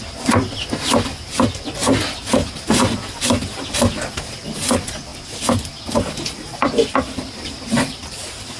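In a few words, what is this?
cleaver chopping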